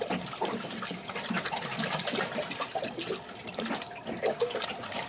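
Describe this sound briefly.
Water lapping and slapping irregularly against the hull of a small fishing boat, in many short uneven splashes.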